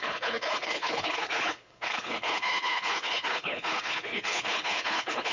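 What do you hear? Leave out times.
P-SB7 spirit box sweeping the AM radio band: a rapid, choppy stream of static and clipped fragments of broadcast sound.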